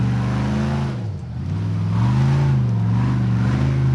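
Engine of an off-road buggy revving up and down as it churns through mud. Its pitch dips about a second in, then rises and falls twice.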